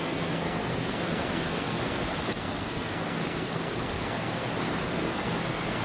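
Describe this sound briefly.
Ocean surf breaking on a beach, a steady rushing sound, with wind on the microphone.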